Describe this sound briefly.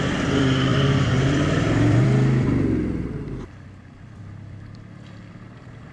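Four-wheel-drive engines working up a steep, rutted dirt climb.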